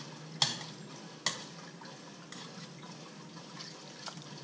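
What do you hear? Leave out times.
Fork stirring a wet minced pork filling in a stainless steel pot, scraping and clinking against the metal. The first part is quiet, steady room hiss.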